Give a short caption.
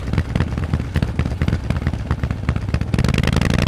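Harley-Davidson Forty-Eight's air-cooled V-twin running through Vance & Hines exhausts.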